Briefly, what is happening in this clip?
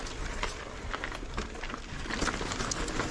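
Mountain bike rolling slowly over a rocky dirt trail: tyres crunching over stone and loose grit, with frequent small clicks and rattles from the bike.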